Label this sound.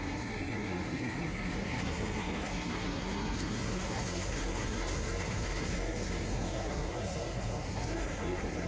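tractor engine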